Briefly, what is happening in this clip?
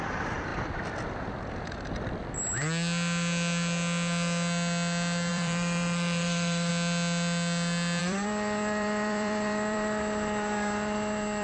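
Air rushing over the onboard camera with no motor tone.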